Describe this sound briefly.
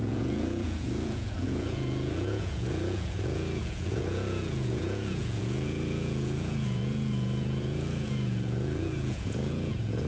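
Can-Am Outlander XMR 850 ATV's V-twin engine running under load while riding.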